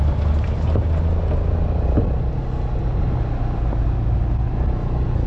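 A motor vehicle's engine running steadily, with a strong low hum under a wide noisy rush.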